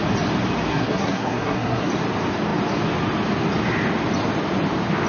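Steady rumbling background noise, with faint short squeaks of a marker pen writing on a whiteboard.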